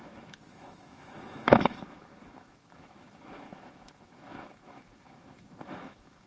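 Spinning rod and reel being cast and reeled in, with handling noise. One sharp, loud knock about two seconds in, followed by softer rustles as the reel is worked.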